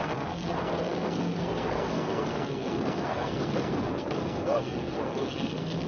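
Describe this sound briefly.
Motorboat under way: a steady noise of wind and water against the hull, with the boat's engine droning underneath.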